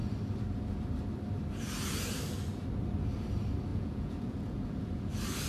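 A man breathing out hard twice while doing floor reverse crunches, once about two seconds in and once near the end, each breath about a second long.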